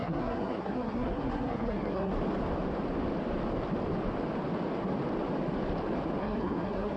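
Mountain creek rushing steadily over rocks and shallow riffles: a continuous even rush of water.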